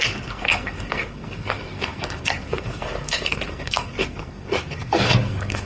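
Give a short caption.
A person biting into and chewing a sesame-bun hamburger close to the microphone: many short mouth clicks and smacks at irregular intervals.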